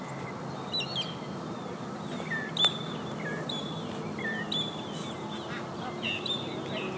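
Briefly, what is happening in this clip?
Outdoor farmyard ambience: many short bird chirps and calls scattered throughout, over a steady low background noise.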